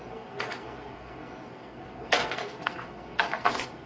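Small hard parts clicking and clinking as a sewing-machine presser foot is picked up and handled: a faint click near the start, then two short bursts of clicks and rattles about two and three and a half seconds in.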